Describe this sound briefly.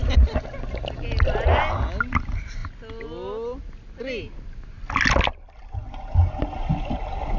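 Splashing water as a child swims through a pool toward a GoPro at the waterline.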